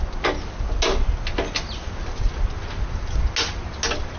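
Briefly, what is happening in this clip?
Bumper impact strip being handled and pressed into place on a car bumper: a scattered series of sharp clicks and light knocks at uneven intervals.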